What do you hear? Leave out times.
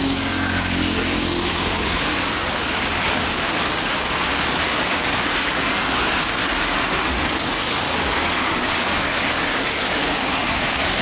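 Road traffic on wet tarmac: a steady hiss of tyres.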